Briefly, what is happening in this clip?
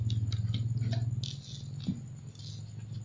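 Soft rustling and patting of hands rolling brown-sugar tapioca dough into logs on a tabletop, over a steady low hum.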